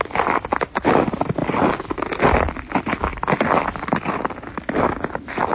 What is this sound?
Soundscapes > Nature
Footsteps in snow/ice - Takayama - Japan
Recording of footsteps at Sakurayama Hachimangu Shrine in Takayama, Japan. 16/1/25
snow, ice, nature